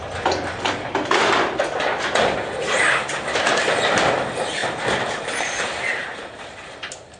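Old corrugated metal roofing sheets scraping and clattering as they are pulled off a roof, with many sharp knocks, dying away near the end.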